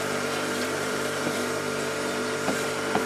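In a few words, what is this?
pressure washer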